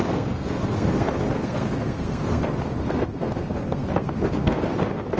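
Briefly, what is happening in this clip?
Strong wind buffeting the microphone: a continuous low rumbling noise that swells and dips with the gusts.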